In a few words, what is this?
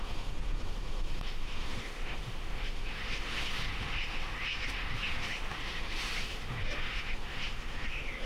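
bird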